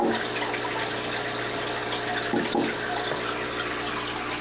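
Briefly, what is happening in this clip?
Aquarium filter running: a steady trickle and splash of water with a low hum.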